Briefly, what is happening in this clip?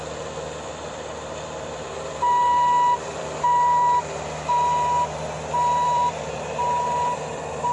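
Bobcat compact track loader's diesel engine running steadily under work.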